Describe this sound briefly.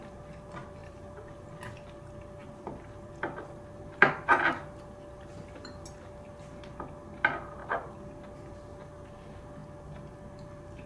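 Metal spoon and chopsticks clinking and scraping against a ceramic bowl during eating: scattered light clinks.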